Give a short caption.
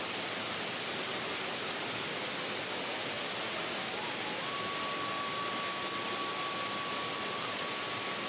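Steady roar of a waterfall pouring into a rocky pool, loud and unbroken.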